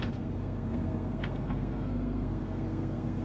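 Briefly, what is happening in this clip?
Mini excavator's diesel engine running steadily, with its hydraulics whining under load in tones that swell and fade as the boom and bucket move. A few brief knocks and scrapes come through as the bucket works the dirt.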